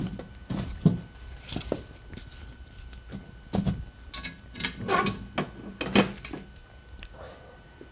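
Pieces of firewood being loaded into a wood stove's firebox over hot coals: a series of light knocks and clatters of wood against wood and the metal stove, dying away after about six seconds.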